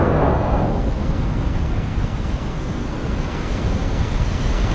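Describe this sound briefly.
Surf washing on the shore, with wind buffeting the microphone in a steady low rumble.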